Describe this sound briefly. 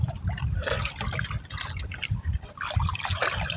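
Seawater sloshing and trickling against a small wooden outrigger boat, with a low wind rumble on the microphone and scattered small clicks.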